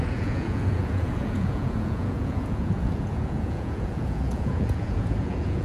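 City street traffic noise: a steady low rumble of cars and engines on a downtown road.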